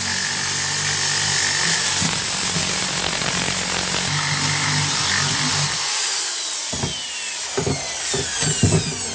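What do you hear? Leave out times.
Electric drill driving a wire brush against the rusty metal housing of an old vacuum cleaner, scrubbing off the rust.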